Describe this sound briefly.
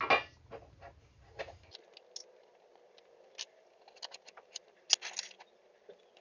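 Light handling sounds on a wooden board: scattered taps, clicks and small knocks as a plastic cooling fan and a round metal tin are set down and moved, with light pencil scrapes as a circle is traced around the tin.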